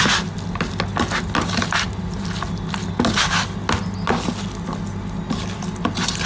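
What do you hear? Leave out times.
Salad being tossed with plastic salad servers in a plastic tub: irregular knocks, clicks and scrapes of the servers against the tub and each other as the dressed leaves and vegetables are mixed, over a low steady hum.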